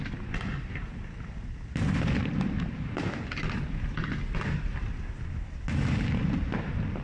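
Aerial firework shells bursting in quick succession: sharp bangs every half second to a second, with two heavier booms about two and five and a half seconds in, each followed by a low rolling rumble.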